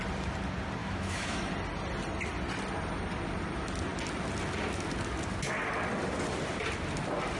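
Cereal ball moulding machine running: a steady motor hum and even mechanical noise, with a few sharp clacks, the loudest about five seconds in.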